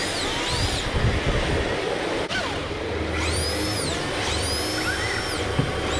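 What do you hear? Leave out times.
Brushless electric motors of RC drift cars whining, their pitch rising and falling again and again with short throttle blips.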